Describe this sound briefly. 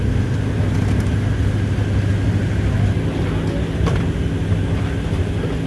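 Busy ferry quayside.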